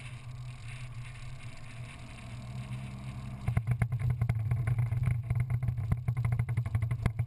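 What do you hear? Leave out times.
Off-road vehicle engine running hard while driving on sand, its pitch stepping up and down with the throttle.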